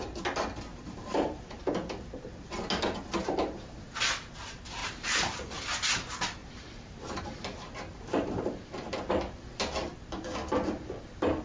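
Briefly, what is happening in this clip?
Plier-type saw set clicking as it is squeezed on tooth after tooth of a one-man crosscut saw's steel blade, bending each tooth over to set the kerf width.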